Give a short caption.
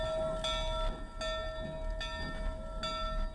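Narrow-gauge steam locomotive No. 41 working at low speed.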